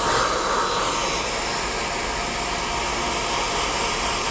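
Hand-held hair dryer fitted with a diffuser, blowing steadily, with a faint steady whine under the rush of air.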